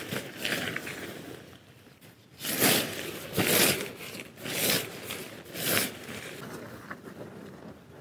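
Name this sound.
gear rustling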